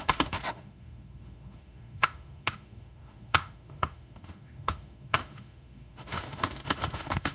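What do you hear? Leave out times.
Glue-and-activator slime, still runny, being stirred in a bowl: rapid wet clicking and squelching.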